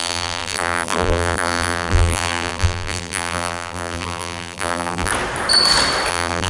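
Table tennis balls ticking sharply and irregularly on table, bats and floor between points, with a short sneaker squeak on the hall floor about five and a half seconds in.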